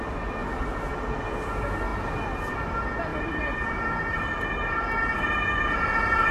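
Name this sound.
siren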